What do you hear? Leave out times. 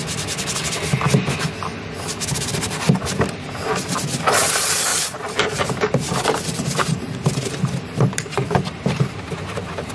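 A cloth rubbing and scrubbing over a car's fabric headliner and plastic sun visor.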